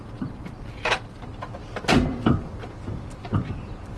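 Plastic hubcap knocking and clacking against the steel wheel as it is fitted over the wheel studs and lined up with the valve stem: a few separate knocks, the loudest about two seconds in.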